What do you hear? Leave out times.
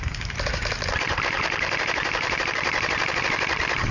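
Electric gel blaster, a Hydro Strike Pulsar Pro, firing full-auto.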